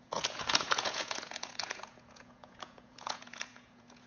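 Crinkling of a plastic pastry wrapper as a packaged croissant is handled. It is loudest and densest for the first two seconds or so, then comes back as a few softer crackles.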